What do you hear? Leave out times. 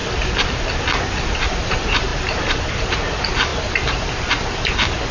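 Eating with chopsticks from ceramic bowls: soft, irregularly spaced clicks of chopsticks against the bowls and chewing of rice and crisp pickled vegetables.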